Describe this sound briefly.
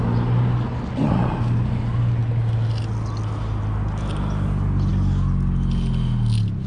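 Car traffic passing close by, with engine pitch rising and falling.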